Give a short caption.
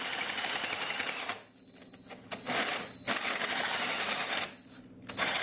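Small drill driving a 2¼-inch hole saw through a steel mounting plate, cutting dry without cutting oil.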